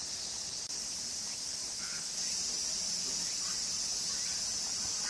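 Cicada chorus: a steady, high-pitched drone.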